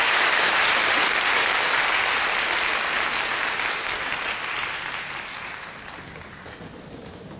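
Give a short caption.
Audience applause in a concert hall.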